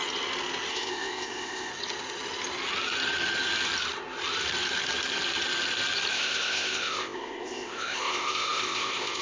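Small radio-controlled toy tank's electric drive motors and gearboxes whining as it drives. The whine rises in pitch about three seconds in, holds, and falls back about seven seconds in, cutting out briefly twice as the tank stops and restarts.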